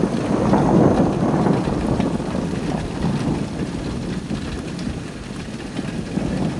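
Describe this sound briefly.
Thunderstorm.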